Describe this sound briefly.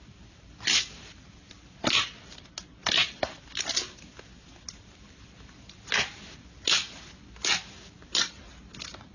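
Thick white slime being pressed, poked and stretched by hand, giving off irregular sharp pops and crackles.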